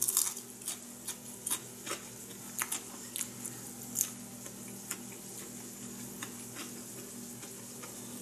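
A person biting and chewing crisp tempura-battered fried squash, with scattered small crunches and mouth clicks over a steady low hum.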